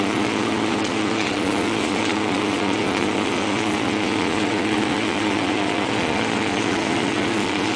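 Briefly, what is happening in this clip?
Mobile wood chipper running under load as a crane grapple feeds it branches and brush, a continuous loud engine sound mixed with the hiss of wood being chipped and blown out.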